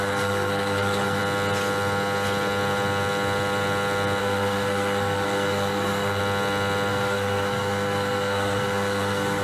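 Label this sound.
plastic welder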